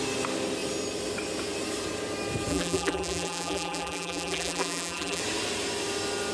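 Steady workshop hiss with a few faint, sharp taps of a hammer driving a chisel into cast aluminium.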